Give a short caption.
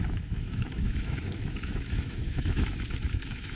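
Mountain bike descending a dry, loose dirt trail at speed: a loud, steady rush of wind on the camera's microphone with tyres on dirt and rock, and many short knocks and rattles from the bike over rough ground.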